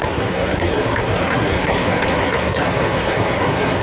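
Ballpark crowd murmur with one sharp pop shortly after the start, a 95 mph four-seam fastball smacking into the catcher's mitt. It is followed by a run of evenly spaced claps, about three a second, that stops near the end.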